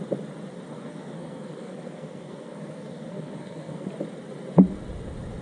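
Steady hiss with a few faint clicks from handling fishing gear in a kayak, and one sharp knock about four and a half seconds in, followed by a low rumble.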